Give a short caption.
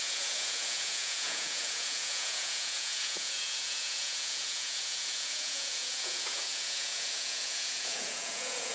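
Steady hiss of compressed air blowing through the cutting nozzles of a twin-head laser cutter as it cuts a wooden board.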